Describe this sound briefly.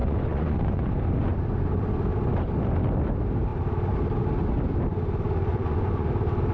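Motorcycle engine running steadily under way, over a dense low rumble of road noise.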